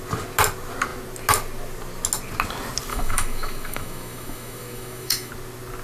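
Scattered clicks of a computer mouse and keyboard keys: a handful of separate sharp clicks, roughly a second apart, with a soft low bump a little past two and a half seconds in.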